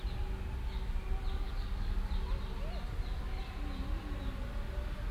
cologne stadtgarten, kinderspielplatz platz - cologne, stadtgarten, kinderspielplatz platz 2
klang raum garten - field recordings
May 2008